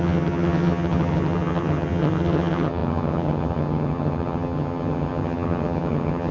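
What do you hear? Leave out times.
Steady noise of a car ferry under way at sea: the ship's engine rumble mixed with water rushing along the hull and wind on the microphone.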